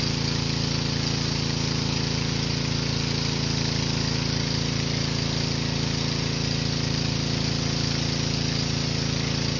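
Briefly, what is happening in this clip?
Pressure washer engine running steadily.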